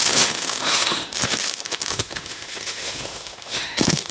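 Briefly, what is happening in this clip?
Clear plastic packaging wrap crinkling and tearing in irregular bursts as it is handled and pulled off a scooter handlebar.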